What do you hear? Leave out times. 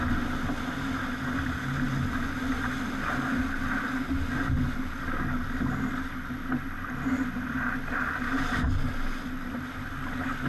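Pogo 30 yacht under way at sea: a steady low drone under a fluctuating hiss of water, with a few sharp knocks.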